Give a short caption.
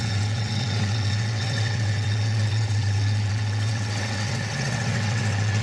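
Miniature train's locomotive engine running with a steady low drone as the train pulls past.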